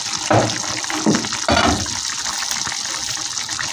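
Pot of İzmir köfte stew (meatballs, tomatoes, peppers and potatoes in sauce) bubbling and sizzling on the hob with a steady hiss, with three brief louder sounds in the first two seconds.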